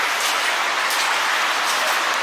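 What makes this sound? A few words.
footsteps in water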